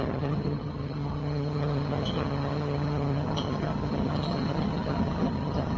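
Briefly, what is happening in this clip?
Komatsu PC450 crawler excavator's diesel engine running steadily under hydraulic load as the boom and arm are worked.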